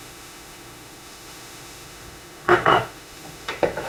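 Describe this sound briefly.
A spatula stirring and scraping through beef and vegetables in an enamelled cast-iron Dutch oven as they are tossed in flour. It gives a few short knocks against the pot.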